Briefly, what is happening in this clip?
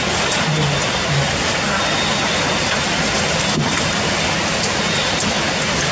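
Heavy rain falling steadily, a dense even hiss with scattered sharp drips ticking through it.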